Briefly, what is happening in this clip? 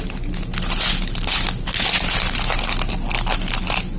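Small plastic bags of diamond painting drills crinkling and rustling as they are handled one by one.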